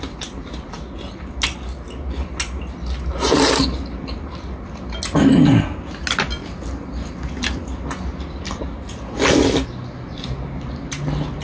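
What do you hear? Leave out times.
A person eating udon noodles in broth: wet slurping and chewing, with small clicks of chopsticks on the bowl. There are a few louder slurps.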